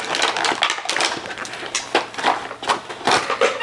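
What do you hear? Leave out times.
Paper and plastic packaging crinkling and rustling in quick, irregular crackles as a gift box is opened and a clear plastic bag inside it is handled.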